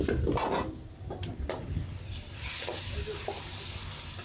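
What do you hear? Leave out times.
Metal ladle scraping and clacking against a wok as pork and cabbage are stir-fried, with the food sizzling in hot oil.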